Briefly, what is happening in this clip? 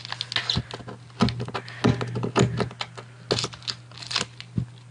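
Packing tape being picked at and peeled from a cardboard shipping box, in scattered bursts of tearing, crackling and crinkling as the box and its packaging are handled.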